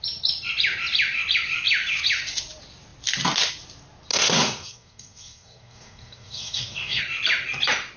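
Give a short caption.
Chef's knife slicing an onion on a wooden cutting board.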